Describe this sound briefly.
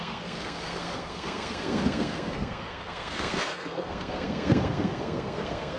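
Wind buffeting the microphone over water rushing and splashing beneath a kite foil board, rising and falling in uneven surges.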